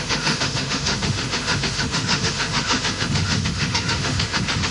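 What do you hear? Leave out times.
Steam locomotive K160, a Victorian Railways K-class, running along the line with a steady rush of exhaust and wheel noise.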